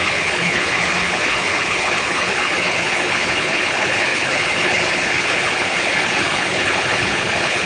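Small electric water pump feeding a stainless-steel pressure tank, running with a steady, unbroken hiss and whir.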